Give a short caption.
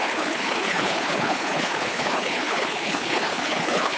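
A small trout stream running over a stony bed: a steady, even rush of flowing water.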